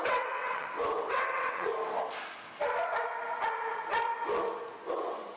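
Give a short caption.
Dogs wrestling in play, yipping, barking and whining in long pitched bouts with only short breaks.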